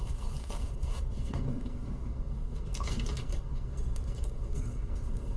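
Soldering iron tip being wiped in a brass-wool tip cleaner and handled at the bench: scratchy rustling with a few sharp clicks, over a low steady hum.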